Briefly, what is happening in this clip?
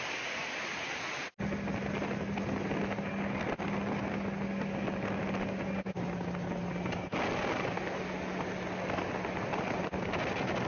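Gyrocopter's engine running with heavy wind and airflow noise.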